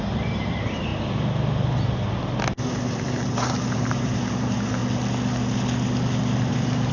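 A steady low mechanical drone with a faint rush of wind. It cuts out for an instant a little under two and a half seconds in, then carries on with a slightly higher tone added.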